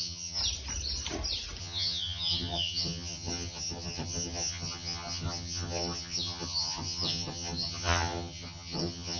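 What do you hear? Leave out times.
Birds chirping: many short high calls in quick runs throughout.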